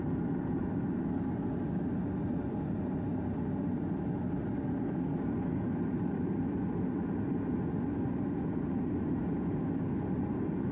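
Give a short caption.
Single turboprop engine of a Pilatus PC-12 running steadily, heard from inside the cabin as a loud, even drone with no change in pitch or level.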